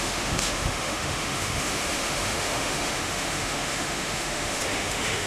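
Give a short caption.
Steady rushing noise of wind and water on the open deck of a river ferry under way, with the low, even hum of its engine underneath.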